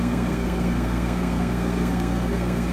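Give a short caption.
Steady low mechanical hum with no distinct sounds on top of it.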